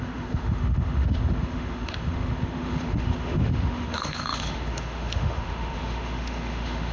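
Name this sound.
vehicle engine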